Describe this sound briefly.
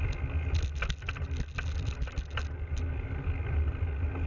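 Bicycle-mounted action camera picking up a steady, loud low rumble of wind and road vibration while riding. Frequent short clicks and rattles come through as the bike runs over bumps in the path.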